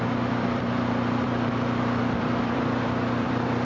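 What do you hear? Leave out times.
A jet boat's engine running steadily at speed, a constant low note over the rushing hiss of water and wind.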